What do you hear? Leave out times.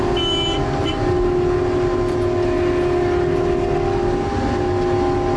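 Combine harvester running, heard from the cab: a steady mechanical whine over the engine.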